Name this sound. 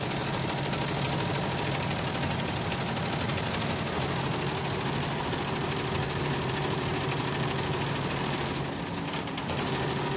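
embroidery machine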